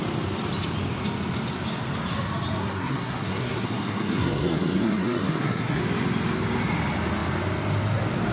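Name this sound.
traffic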